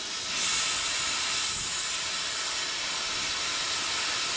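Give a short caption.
Plasma cutter cutting quarter-inch steel plate.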